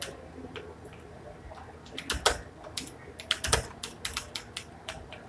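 Computer keyboard keys clicking as someone types: a few scattered keystrokes at first, then a quicker run of them from about two seconds in.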